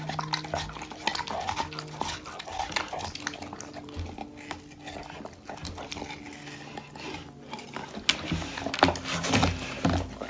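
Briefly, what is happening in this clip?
Labrador chewing and crunching watermelon.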